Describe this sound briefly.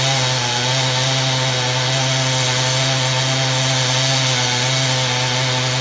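Gasoline chainsaw cutting into a tree trunk: the engine holds a steady, lower pitch under load through a long cut.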